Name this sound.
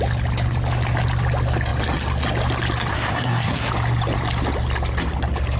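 carp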